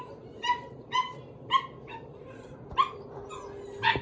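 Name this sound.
dog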